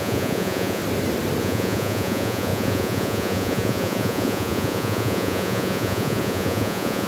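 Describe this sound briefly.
Steady rush of river water pouring over rock cascades and a waterfall, an even, unbroken roar of moving water.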